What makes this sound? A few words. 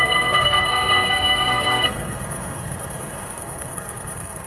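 level crossing bell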